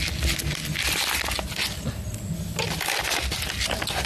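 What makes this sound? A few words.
plastic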